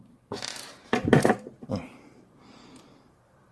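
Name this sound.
handling noise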